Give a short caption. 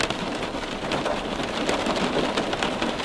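Steady rain on window glass: an even hiss of rainfall with many small raindrops tapping against the pane.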